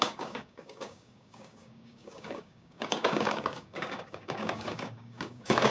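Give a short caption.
Rapid tapping and drumming on a cardboard router box, in several quick bursts of clattering knocks.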